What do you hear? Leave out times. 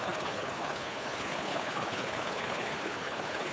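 Engines of motor fishing boats running steadily under way, a dense even drone without breaks.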